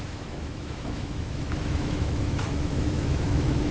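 Steady background hiss and low rumble of the recording, with a faint hum, swelling gradually louder, and a few faint ticks.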